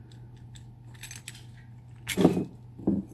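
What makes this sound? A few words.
padlock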